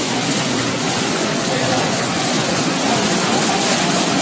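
High-speed folder-gluer machine running steadily as it feeds and folds paper carton blanks for fried-chips boxes: a dense, even mechanical hiss with a fast regular pulse.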